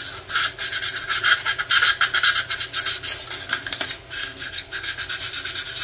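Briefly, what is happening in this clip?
Fine 1000-grit sandpaper rubbed back and forth in quick, soft scratchy strokes over a plastic model car body half, smoothing it for primer.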